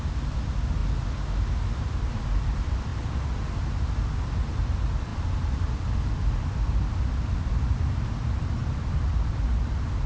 Ackerstraße, Berlin - Cemetary at night. Crickets, passers-by, qiet traffic, wind in the trees, distant tram.
[I used an MD recorder with binaural microphones Soundman OKM II AVPOP A3]
Deutschland, European Union